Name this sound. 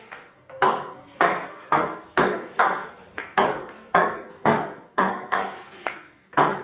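ping pong ball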